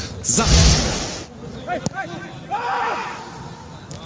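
A low thump with a rushing noise that cuts off suddenly about one and a half seconds in, as the replay cuts back to live play. Then the quiet pitch-side sound of a football match in an empty stadium: faint players' shouts and a single sharp ball strike.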